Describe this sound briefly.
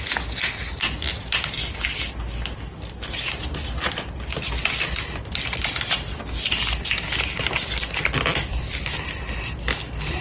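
A sheet of origami paper being folded and creased by hand: irregular quick crinkles and sharp crackles as the folds are pressed flat.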